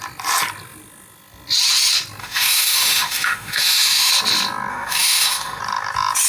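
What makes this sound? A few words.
servo motor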